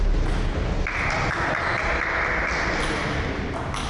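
Table tennis ball clicking sharply off the paddles and the table during a rally, a few hits spread across the moment. A steady hiss runs beneath it from about one to three seconds in.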